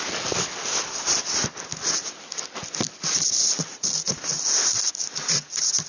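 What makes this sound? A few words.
handling noise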